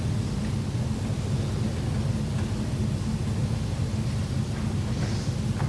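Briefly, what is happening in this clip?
Steady low rumble with a constant hum in the school hall's sound, unchanging throughout.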